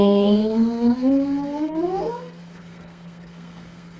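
A woman's voice holding one long vocal tone for about two and a half seconds, low and steady at first, then rising in pitch before it stops. It is a voiced breath in a tai chi breathing exercise, made as she rises from a forward bend. A faint steady hum runs underneath.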